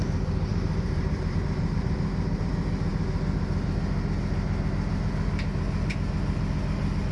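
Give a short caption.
A boat's engine running steadily with an even low drone, heard from on board while the boat is under way.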